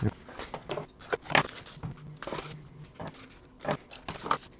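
Small cardboard ink-bottle boxes being handled and opened with a folding pocket knife: scattered faint clicks, taps and scrapes of card and blade.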